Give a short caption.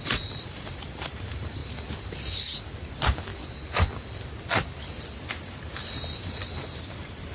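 Feet treading soil firm around a newly planted sapling: a series of irregular thuds, about seven in all. Insects keep up a faint steady high whine behind them.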